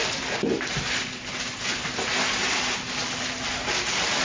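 Pink bubble-wrap packing crinkling and rustling as it is handled and lifted out of a cardboard box, with a soft knock about half a second in.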